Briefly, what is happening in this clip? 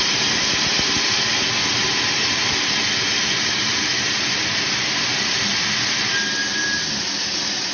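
Steam blowing off loudly from the safety valves of GWR Modified Hall 4-6-0 steam locomotive No. 6990 as it stands with its boiler at full pressure.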